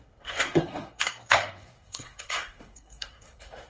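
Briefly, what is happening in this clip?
Metal bolts and parts clinking and knocking against an aluminium transmission case during reassembly: scattered, irregular sharp clicks.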